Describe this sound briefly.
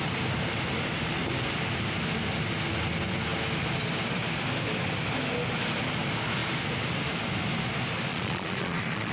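Indistinct chatter of a gathering of people, with no words standing out, under a steady hiss.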